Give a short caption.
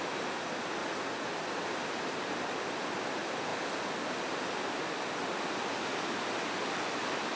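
Köprüçay River rushing through rapids.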